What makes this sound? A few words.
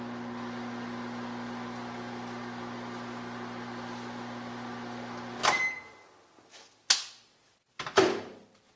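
microwave oven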